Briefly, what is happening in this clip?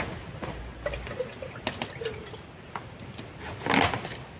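Water dripping and trickling, among scattered clicks and knocks of things being handled.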